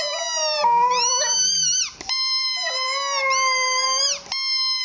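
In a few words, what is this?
dog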